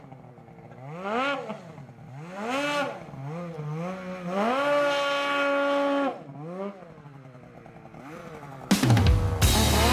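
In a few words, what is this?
snowmobile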